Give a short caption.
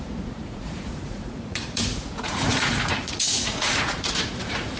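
Window-tinting hand tools handled and worked against the glass and frame: scattered light clicks, taps and knocks.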